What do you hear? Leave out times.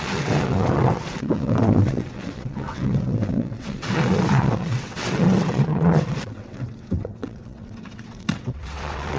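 Gloved hands squeezing and wringing soap-soaked sponges in a sink full of thick suds.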